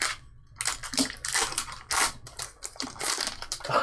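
Wrapper of an Upper Deck Extended Series hockey card pack crinkling and being torn open, in several short rustling bursts.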